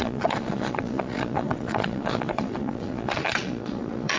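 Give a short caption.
Handling noise from an action camera and its mount being taken apart.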